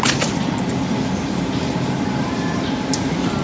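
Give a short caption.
Steady low hum and rumble of supermarket ambience along a refrigerated case.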